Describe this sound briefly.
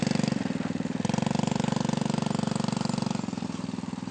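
Small youth ATV engine running steadily.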